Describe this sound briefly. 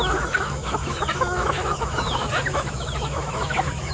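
A flock of chickens clucking and chattering without a break, with scattered sharp clicks over a steady low hum.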